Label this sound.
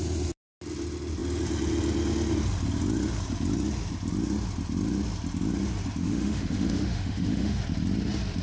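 buggy engine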